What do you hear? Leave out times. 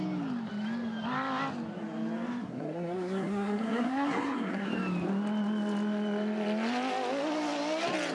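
Autocross racing cars on a dirt track, their engines revving hard, the pitch climbing and dropping again and again with throttle and gear changes, more than one car heard one after another.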